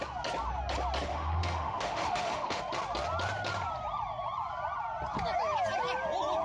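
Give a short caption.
Several police car sirens sounding at once, slow rising-and-falling wails overlapping fast yelps.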